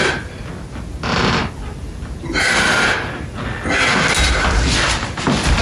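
A man breathing hard while working dumbbells: short, forceful breaths about one every one and a half seconds. Near the end the breaths run together with shuffling and a few light knocks as he moves off.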